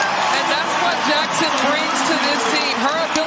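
Large arena crowd cheering and shouting, a dense steady wall of many voices, in reaction to a home-team basket.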